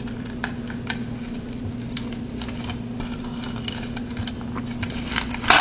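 Fingers working packed humidifier-frost snowballs in a glass bowl: scattered light crackles and ticks, then a loud crunch near the end as a stuck-together snowball breaks under the grip.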